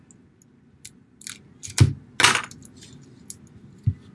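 Plastic shrink wrap being torn and peeled off an album box: a few faint ticks, then a sharp crackle and a louder crinkling tear about two seconds in, and a small click near the end.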